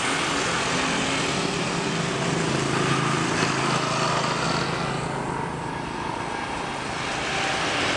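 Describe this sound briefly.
Jet airliner engines at takeoff thrust during the takeoff roll and climb-out: a steady, loud jet noise with a whine that slides slowly down in pitch as the aircraft passes and climbs away.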